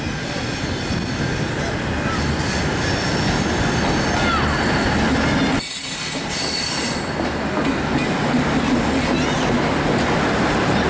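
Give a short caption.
V/Line VLocity diesel multiple unit running past close by, its diesel engines and wheels on the rails making a steady, loud noise with occasional high wheel squeal.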